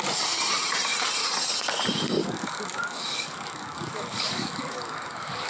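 A BMX bike lands on a concrete skatepark surface with a sharp knock about a third of half a second in, then rolls on, its tyres hissing on the concrete.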